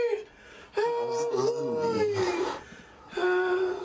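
A person's voice wailing in long, high drawn-out cries, each sagging in pitch at its end: one fading out just after the start, another about a second in lasting well over a second, and a third starting near the end.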